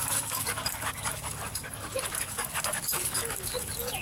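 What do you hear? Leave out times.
Two dogs wrestling in play, panting and giving short whines, over a scatter of scuffling clicks from paws on gravel.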